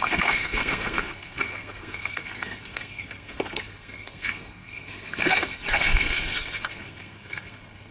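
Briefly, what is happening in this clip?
Garden birds: scattered short clicks and calls.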